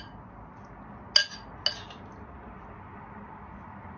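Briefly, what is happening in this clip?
Metal spoon clinking against a glass bowl and a plate as a salad is spooned out: sharp, separate clinks, mostly in quick pairs.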